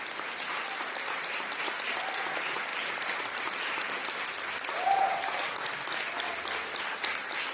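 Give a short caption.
Concert audience applauding steadily, a dense mass of clapping hands.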